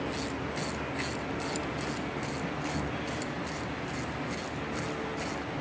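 Ratchet wrench clicking in a steady back-and-forth rhythm, about three clicks a second, as it backs out a rusted, unlubricated exhaust manifold bolt that has been loosened by induction heating.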